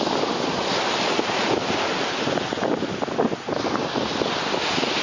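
Wind buffeting the microphone over the rush of surf breaking on a sandy beach, a steady rumbling noise that swells and dips.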